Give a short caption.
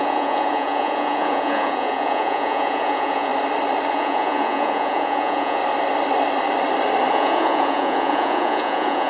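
Gremo 1050H forestry harvester running steadily as it works its felling head, engine and hydraulics making a continuous mechanical noise.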